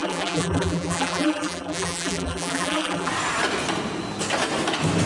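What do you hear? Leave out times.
Automatic double-loop wire punching and forming machine running, with a continuous mechanical clatter and hiss.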